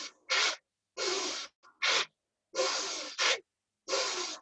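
A woman doing forceful thoracic breathing through the nose, in the style of Kapalabhati: a longer drawn breath followed by a short, sharp, forceful exhalation, about four times in an even rhythm.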